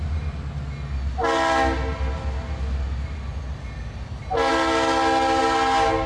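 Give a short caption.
Horn of an approaching EMD diesel freight locomotive blowing the grade-crossing signal.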